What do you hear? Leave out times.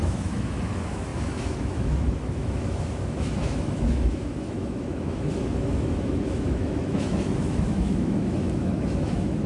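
Tram running along its track, heard from inside the passenger car: a steady low rumble of wheels and traction motors, with a few sharp clicks and knocks from the rails.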